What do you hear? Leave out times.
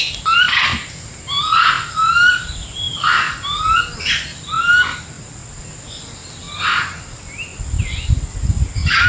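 A troop of long-tailed macaques calling: many short, sharp rising and falling calls in quick succession, often overlapping, over a steady high insect whine.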